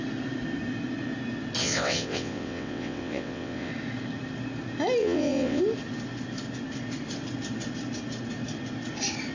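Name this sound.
vocal cry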